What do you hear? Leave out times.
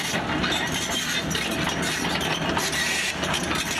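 Komatsu PC200LC excavator's six-cylinder turbo diesel engine running steadily, with a faint steady whine above it.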